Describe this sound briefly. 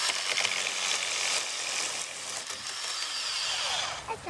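Ryobi 40-volt cordless electric chainsaw running and cutting into a dead log.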